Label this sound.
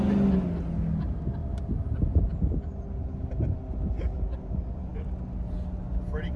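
car interior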